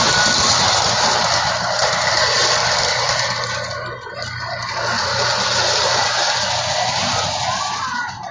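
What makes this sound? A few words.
model train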